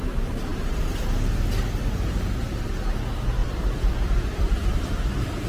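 Low, steady rumble of city street noise with road traffic.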